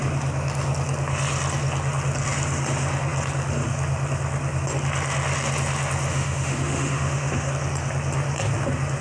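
Water simmering in a pan while a slotted metal spoon stirs and pushes instant noodle cakes, over a steady low hum; one sharp click near the end.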